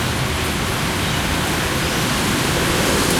cars driving on wet suburban street with ambience.